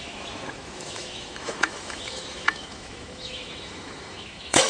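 A compound bow fired: one loud, sharp crack of the string and limbs as the release lets go, near the end, after a few seconds held at full draw with only faint outdoor background and a couple of small clicks.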